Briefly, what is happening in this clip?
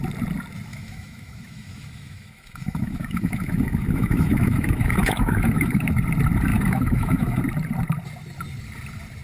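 Scuba diver breathing through a regulator underwater.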